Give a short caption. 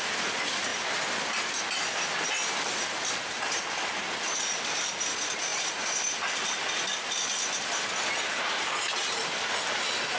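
Freight train of covered hopper cars rolling past close by.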